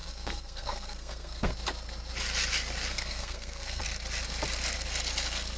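Steady low hum of a car running, as picked up by a dash cam, with a few faint clicks and one sharper knock about one and a half seconds in; a hiss rises from about two seconds in.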